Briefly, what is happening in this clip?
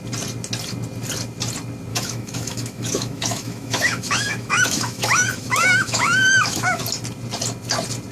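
Four-day-old puppies squeaking and whining in short, high, wavering cries, in two bouts.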